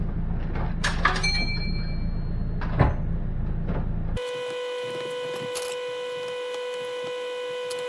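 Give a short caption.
Cordless drill-driver running in short bursts on the screws of a ceiling light fixture.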